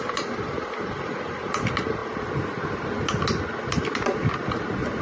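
Round push-button switch on a plastic desk lamp's base clicking as it is pressed repeatedly: about nine sharp clicks, mostly in quick pairs.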